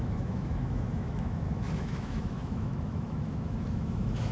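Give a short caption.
Steady low rumble of a car driving, tyre and engine noise heard from inside the cabin.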